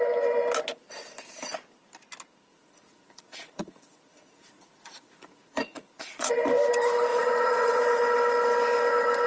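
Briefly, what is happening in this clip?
Electric potter's wheel motor running with a faint, steady whine.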